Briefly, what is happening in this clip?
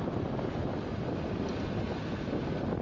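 Road and engine noise from a moving vehicle, with wind buffeting the microphone.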